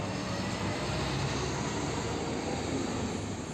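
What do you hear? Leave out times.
Heavy tanker truck driving past.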